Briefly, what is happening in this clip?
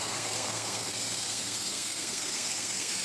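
Double-head cutting saw for uPVC window profiles running, with a loud, steady whine and hiss from its saw motors and blades.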